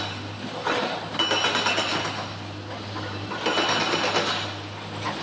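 SANY SY225 hydraulic excavator's diesel engine running with a steady low hum, with three bursts of clattering stone and metal as the bucket dumps and works, near the start, about 1.5 s in and about 3.5 s in.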